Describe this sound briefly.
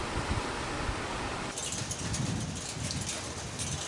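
Heavy rain in a windy storm.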